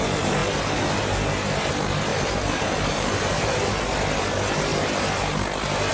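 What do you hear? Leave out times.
A spiral duct machine's circular saw blade cuts through a rotating steel spiral duct, making a loud, steady grinding noise with a constant high-pitched whine over a low motor hum.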